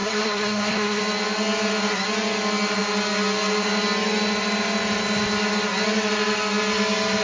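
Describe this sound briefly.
Electric multicopter's motors and propellers humming steadily as it hovers, holding position. The pitch stays steady, wavering only slightly now and then.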